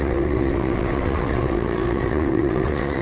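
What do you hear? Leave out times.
Indoor racing go-kart running continuously at race pace.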